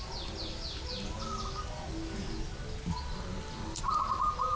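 Caged zebra doves (perkutut) cooing faintly, several birds overlapping, with a run of high, quick falling chirps in the first second or so and a fast string of repeated notes near the end.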